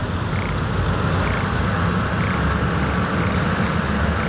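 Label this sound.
diesel railcar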